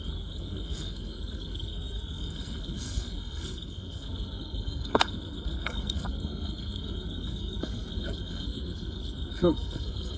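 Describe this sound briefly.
Steady high-pitched drone of insects trilling without a break, over a low background rumble.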